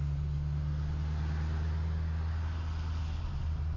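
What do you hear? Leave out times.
Corvette C6's supercharged LS3 V8 running at low speed, heard inside the cabin as a steady low drone whose pitch shifts a few times with the throttle. Over it comes a hiss of rain and wet road that rises and falls.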